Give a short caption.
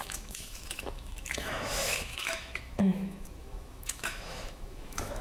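Eggshell cracking and being picked off a boiled egg by fingers close to the microphone: a run of small sharp clicks and crackles, with patches of chewing in between.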